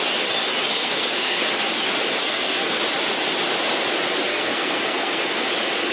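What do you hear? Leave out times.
Steady outdoor ambient noise, an even hiss.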